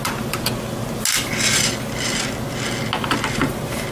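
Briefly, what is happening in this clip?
Small Phillips screwdriver working tiny screws out of a graphics card's heatsink assembly. Scattered light clicks and small metallic clinks come from the tools and screws against the metal and the desk, with three louder clinks spread through it.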